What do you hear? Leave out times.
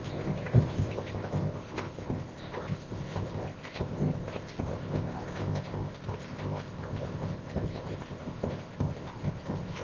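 Hailstorm with heavy rain: hailstones and rain pelting a tiled patio and lawn, a dense steady clatter of many small hits.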